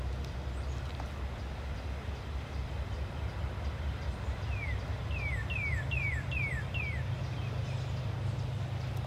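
Distant CW40-9 diesel locomotive rumbling steadily as it works in the yard. About halfway through, a bird calls a quick series of six falling notes.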